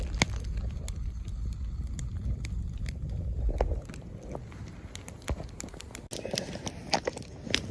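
Wood campfire crackling, with irregular pops and snaps. A low rumble underneath stops about four seconds in.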